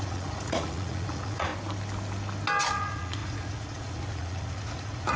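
Coconut-milk sambal simmering in a pan with a steady bubbling hiss, while a utensil stirs it and clinks against the pan four times; the clink about two and a half seconds in rings briefly. A low steady hum runs underneath.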